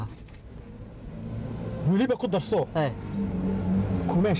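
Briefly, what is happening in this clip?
A car engine running under men's voices.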